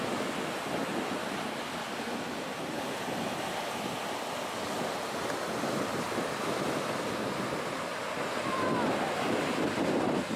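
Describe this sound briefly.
Ocean surf washing in, with wind buffeting the microphone.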